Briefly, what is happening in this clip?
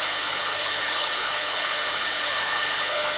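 CNC router spindle running steadily, its bit cutting into a block of wood turned on the rotary axis. A constant whine with a few fixed tones rides over the cutting noise.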